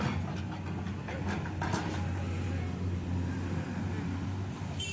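Diesel engine of a LiuGong crawler excavator running steadily as it digs, with a few sharp knocks in the first two seconds. A high-pitched sound starts near the end.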